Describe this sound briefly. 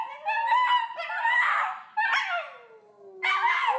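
Cairn terrier and Jack Russell terrier howling: a long run of wavering howls mixed with short, sharp cries, broken by a few brief pauses.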